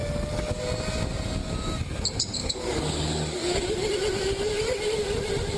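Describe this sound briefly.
Electric rental go-kart motor whining from the driver's seat.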